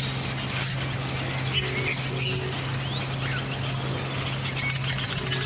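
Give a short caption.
Birds chirping and calling on and off over a steady low hum.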